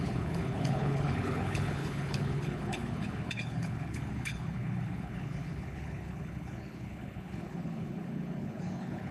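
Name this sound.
metal scraping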